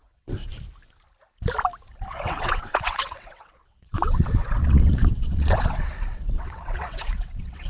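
Lake water splashing and sloshing as a small fishing net is hauled up by hand while wading. It comes in short broken stretches, with the longest and loudest in the second half, carrying a low rumble.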